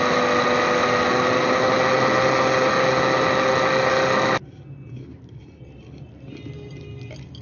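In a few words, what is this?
grinder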